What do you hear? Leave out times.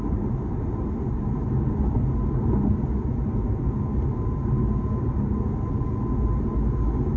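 Steady road and tyre noise of a car driving at speed, heard from inside the cabin: an even low rumble with a faint steady tone above it.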